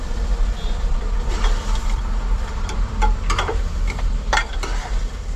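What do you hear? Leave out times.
Low steady rumble.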